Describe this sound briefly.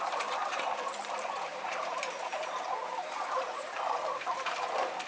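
Feral pigeons feeding and jostling on a concrete ledge: a steady patter of many small quick clicks, with a busy scratchy chatter over it.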